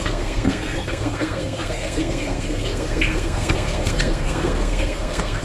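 Water running and splashing as an office chair is washed, over a low steady hum.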